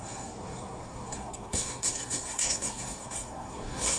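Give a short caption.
Small homemade metal hand trowel, cut from a broken shovel blade, digging into loose garden soil: irregular short scrapes and crunches as the blade goes in and lifts earth, a few louder than the rest.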